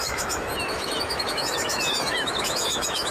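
Small birds chirping: many quick high chirps in overlapping runs, with a few short sliding whistles, over a steady faint hiss.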